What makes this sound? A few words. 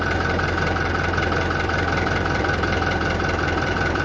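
tractor engine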